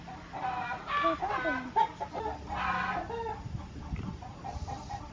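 Chickens clucking, with a quick run of repeated clucks in the second half.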